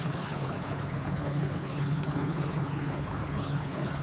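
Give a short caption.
Steady urban background rumble of traffic and ambient noise with a low hum.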